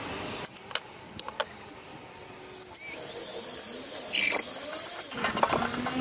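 Wood assembly work: a few knocks and clicks of wooden parts, then a cordless drill's motor whirring near the end with a slowly rising whine.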